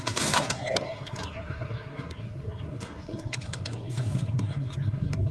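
Dobaz pigeons cooing over a steady low background, with a short rustling burst about half a second in, the loudest moment.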